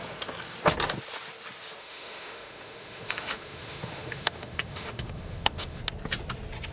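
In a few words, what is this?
car door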